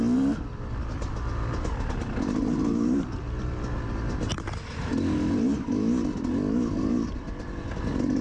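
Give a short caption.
Off-road dirt bike engine revving hard and dropping back again and again as it is ridden over a trail.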